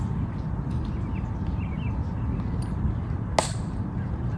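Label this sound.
soldiers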